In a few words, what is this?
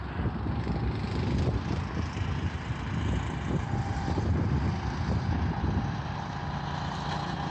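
go-kart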